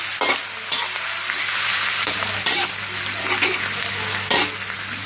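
Sliced onions and dried anchovies sizzling in hot oil in a wok, a steady hiss, while a metal spatula stirs them, scraping and knocking against the wok every second or so.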